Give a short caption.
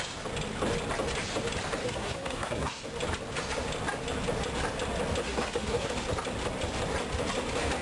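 Large antique stationary flywheel engine running steadily, mounted on a trailer.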